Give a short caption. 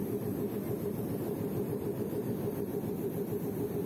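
Class M4 diesel locomotive's engine idling with a steady drone, heard close by during coupling to the coaches.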